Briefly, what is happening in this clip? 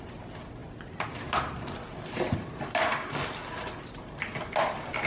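Cardboard packing being worked loose from a new Nuna Mixx 2 stroller's frame.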